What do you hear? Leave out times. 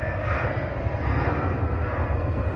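Twin Garrett TFE731 turbofans of an IAI 1124A Westwind business jet spool up to takeoff power and carry it down the runway on its takeoff roll, getting steadily louder.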